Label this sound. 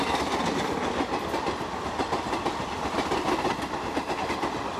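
train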